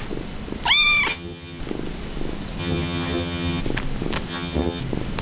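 Kitten purring steadily up close, with one short, high-pitched kitten mew about half a second in.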